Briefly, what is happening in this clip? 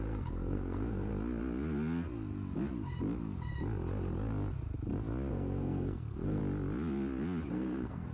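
Yamaha YZ250F's single-cylinder four-stroke engine revving up and down without pause as the throttle is worked through rough trail, with frequent knocks and clatter from the bike over the ground.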